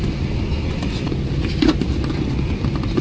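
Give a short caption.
Wire brush scraping vachetta leather in quick, scratchy strokes.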